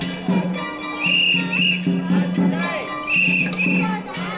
Bandamachi, Tagawa, Fukuoka, Japan - Tagawa River Crossing Festival
Descending the steps of the shrine to where the floats are assembled.
福岡県, 日本, 6 May 2018